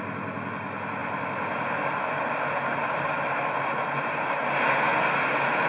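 Bachmann Class 55 Deltic model's DCC sound decoder playing a Napier Deltic diesel engine sound through its EM2 speaker while the loco stands still. The engine sound runs steadily, then swells louder and hissier from about one and a half seconds in, peaking near the end.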